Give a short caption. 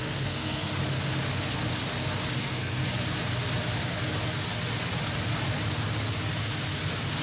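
Modified pulling tractor's engines idling steadily: a low, even drone with a faint high whine over it.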